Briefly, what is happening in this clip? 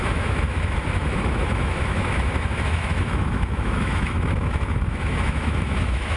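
Freefall wind rushing over a helmet-mounted camera's microphone: a loud, steady roar.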